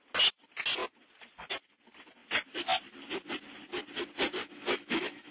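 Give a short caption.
Irregular sharp knocks and rattles as a truck's cab jolts over a rough dirt track.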